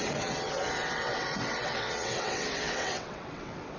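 Electric dog grooming clippers buzzing steadily while trimming a Yorkshire terrier's ear tips, switching off suddenly about three seconds in.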